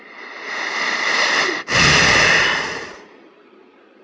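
A person breathing close to the microphone: a long breath in that swells over about a second and a half, then a louder, shorter breath out that rushes over the microphone.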